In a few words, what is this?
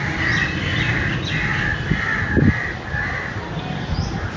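bird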